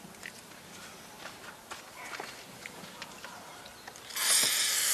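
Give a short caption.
WD-40 aerosol sprayed through its straw nozzle onto a seat box's clip catches.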